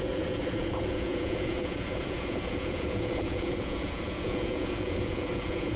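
Bambu Lab A1 3D printer running mid-print, sped up: a steady mechanical whir of its fans and motors with a wavering hum.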